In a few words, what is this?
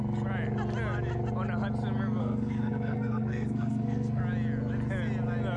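boat engine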